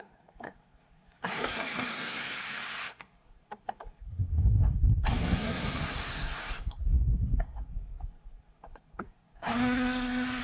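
Power drill running in three short bursts, each about a second and a half long and steady in pitch. Low thuds and clicks come between the bursts.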